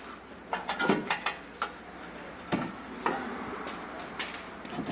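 Scattered knocks and clicks of a sheet-metal fender panel and hand tools being handled as the panel is worked into place in the wheel arch of a 1965 Rolls-Royce Silver Cloud III. The sharpest knocks come about a second in.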